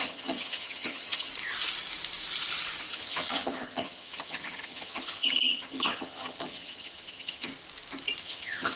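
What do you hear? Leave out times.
Spatula scraping and clinking against a kadai as thick rice-and-coconut batter is stirred continuously over the flame, with a steady faint sizzle underneath. Irregular scrapes, a few ringing clinks among them; the batter is being cooked down until it dries into a dough.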